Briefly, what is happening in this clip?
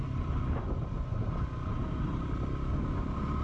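Yamaha WR250R's 250 cc single-cylinder four-stroke engine running as the dual-sport bike is ridden along a sandy dirt trail, its pitch rising and falling a little with the throttle.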